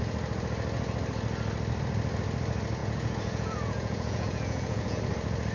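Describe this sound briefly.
Miniature train locomotive's engine idling steadily while the train stands on the track, with a faint murmur of voices over it.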